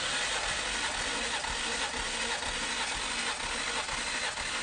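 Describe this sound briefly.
BMW E36 M3 straight-six spun over on its starter motor with the spark plugs out for a compression test.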